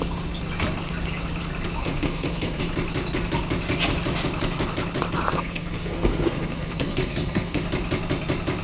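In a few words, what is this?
Stirling engine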